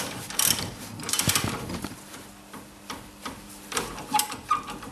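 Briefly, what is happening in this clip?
Ratchet wrench with a 17 mm socket clicking as the brake caliper carrier bolts are worked tight.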